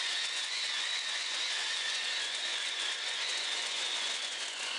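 Taiwan cold pyro (cold spark fountain) firing: a steady, loud hissing rush with a high whistling tone and light crackle. Near the end its pitch drops and it begins to die down as the charge burns out.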